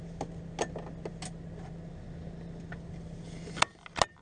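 HGV lorry's diesel engine running steadily, heard from inside the cab as a low drone, with scattered light clicks and rattles. Near the end, after a couple of sharp clicks, the drone cuts off abruptly.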